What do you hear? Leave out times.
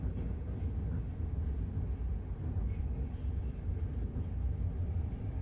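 Metro car of type 81-760A 'Oka' running at speed between stations, heard from inside the car: a steady, loud, low rumble of the wheels on the rails and the running gear.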